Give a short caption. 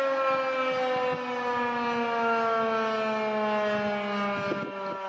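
American Signal T-128 eight-port rotating siren sounding a short test blast.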